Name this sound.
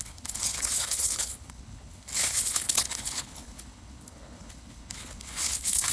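footsteps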